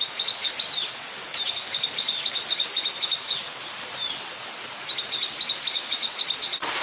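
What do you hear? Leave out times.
Forest ambience: a steady high-pitched insect drone throughout, with short bird chirps and rapid trills over the first two-thirds.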